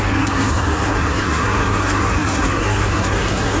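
Car engine idling: a steady low hum with a faint, even drone over it.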